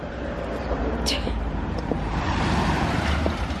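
A road vehicle passing close by: its noise builds to a peak about three seconds in and then falls away.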